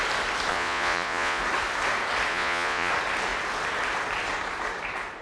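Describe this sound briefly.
Audience applauding.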